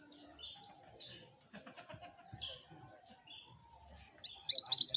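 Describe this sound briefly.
Mantenan gunung (minivet) singing.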